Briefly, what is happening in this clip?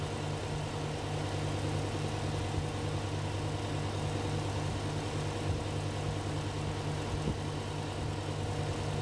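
Subaru Impreza's flat-four boxer engine idling steadily with one cylinder dead, its ignition coil getting no firing pulse from the engine computer.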